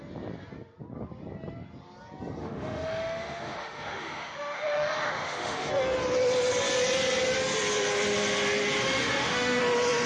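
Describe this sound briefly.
A field of historic Formula One cars racing, many engines at once with their notes rising and falling through the gears.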